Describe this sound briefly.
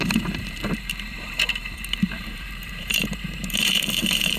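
Suction nozzle of a 3-inch gold dredge, heard underwater, drawing in streambed gravel. Stones and grit click and knock into the intake over a steady hiss and hum from the running dredge. The clatter comes in busier stretches as the nozzle works into the material.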